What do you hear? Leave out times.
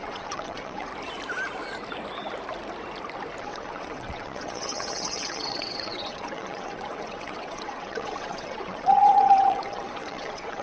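Steady rush of a waterfall's falling water.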